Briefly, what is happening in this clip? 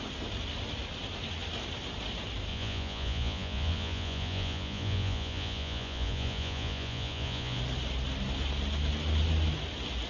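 Heavy rain falling steadily, with low rolling thunder rumbling underneath.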